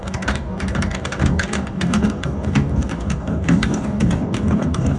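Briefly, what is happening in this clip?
Quick, irregular small clicks and rattles of a hand tool and wires being worked inside a sheet-metal HVAC control box, over a steady low hum.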